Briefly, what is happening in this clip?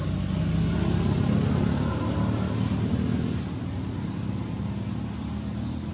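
A motor vehicle going past on a road.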